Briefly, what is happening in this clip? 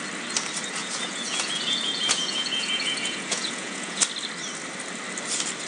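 Outdoor field ambience: a steady hiss full of small crackles and clicks.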